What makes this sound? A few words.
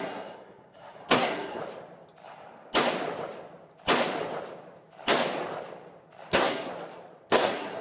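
rifle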